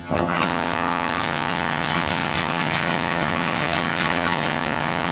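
A film editing machine playing back a cut of battle footage: a steady mechanical whirring rumble with a low hum that starts suddenly a moment in and holds even.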